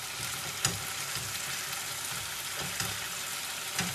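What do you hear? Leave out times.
Chicken pieces and onions frying in a pan with a steady sizzle.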